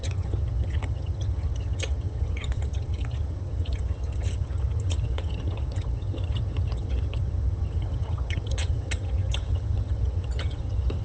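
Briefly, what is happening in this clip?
Close-miked chewing and biting of oven-roasted chicken eaten by hand, with scattered sharp crunches.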